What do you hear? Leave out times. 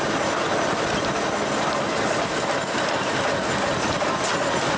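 TEM2 diesel shunting locomotive rolling through a station yard: steady running noise of the engine and wheels on the rails, with wheels clicking over the track.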